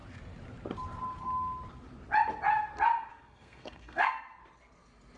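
Small dog barking: three quick barks about halfway through, then one more a second later.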